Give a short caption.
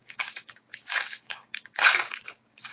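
A trading-card pack wrapper being torn open and crinkled by hand.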